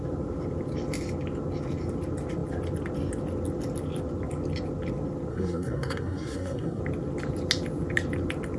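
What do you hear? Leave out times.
A cat eating dry kibble: faint, irregular crunches and small clicks of chewing, over a steady low hum.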